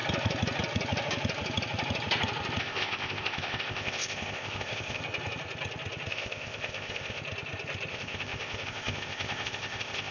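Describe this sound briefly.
Bucher two-wheel tractor's air-cooled engine running steadily, its exhaust beating in a fast, even rhythm.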